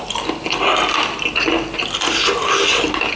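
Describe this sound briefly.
Close-miked wet eating sounds.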